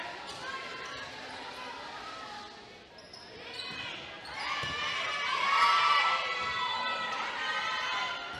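Volleyball rally in a gymnasium: ball contacts with the echo of a large hall, under players and spectators shouting, loudest about five and a half to six and a half seconds in.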